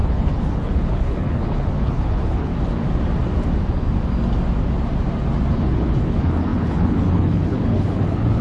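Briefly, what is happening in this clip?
Busy city street ambience: a steady low rumble of traffic, with people's voices in the background.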